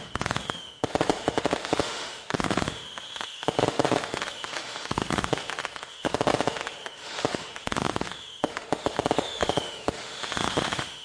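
Fireworks display: a steady run of bangs and crackling that swells every second or so, with short high whistles falling slightly in pitch, fading out near the end.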